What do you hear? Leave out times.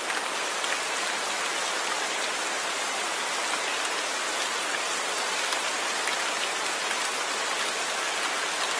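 Torrential rain falling steadily, a dense even hiss of downpour with faint scattered drop ticks.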